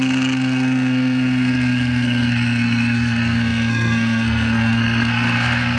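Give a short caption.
1968 Honda CB350's air-cooled parallel-twin engine running hard at high revs under racing load.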